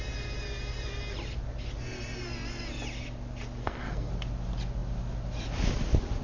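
Mini electric screwdriver driving the extruder's mounting screws, a faint high motor whine in two short runs; the second run's pitch wavers and drops near its end. A few light clicks follow.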